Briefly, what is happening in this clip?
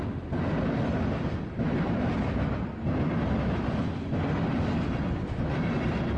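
Steel wheels of a loaded BNSF coal train's hopper cars clattering over the track and diamonds as the cars roll past, with a steady rumble.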